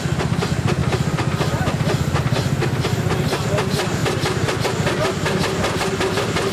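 Steam traction engine running in place, its exhaust beating rapidly and evenly up the smokestack.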